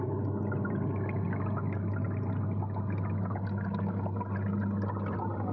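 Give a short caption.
Aquarium air bubbles streaming and gurgling, heard through a phone submerged in the tank, full of small crackles and pops over a constant low hum from the aquarium pump.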